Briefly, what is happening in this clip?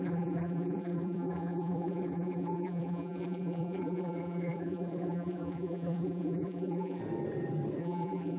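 Boeing 777 jet engines running as heard inside the passenger cabin, a steady deep rush with a thin whine on top.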